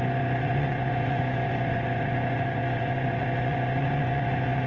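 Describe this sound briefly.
Suzuki Hayabusa's inline-four engine running steadily at cruising speed, with wind and road noise over the bike-mounted camera.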